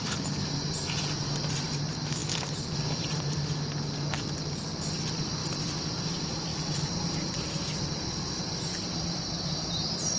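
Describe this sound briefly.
A steady, high chorus of insects chirring in woodland, with a few short bird calls.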